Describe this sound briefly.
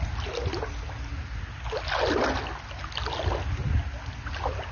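Water splashing and sloshing as a fishing net is handled in shallow stream water.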